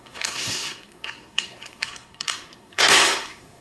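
A SmallRig L-bracket being unscrewed and taken off a camera body: a soft rustle, a few sharp small clicks, then a louder brief scraping rustle near the end as it comes away.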